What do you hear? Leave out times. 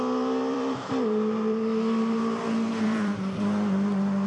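Rally car engines at full throttle, several cars in turn: the revs climb and drop back sharply at each gearshift.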